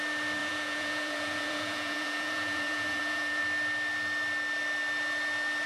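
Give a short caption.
CNC wood router spindle running steadily while its bit carves into a wood board: a constant-pitch whine over an even cutting hiss.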